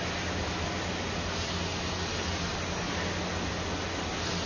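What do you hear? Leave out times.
Handheld hair dryer running steadily, a constant rush of blown air over a low motor hum, as the hair is dried straight over a round brush.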